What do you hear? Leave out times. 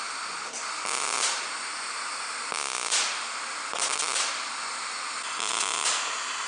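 Wire-feed welder laying tack welds to fill holes in a car's sheet-metal trunk lid.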